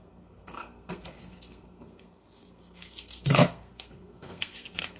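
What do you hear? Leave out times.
Scattered close handling noises on a kitchen counter: short crisp rustles and clicks as the yeast is opened and got ready to add to the flour.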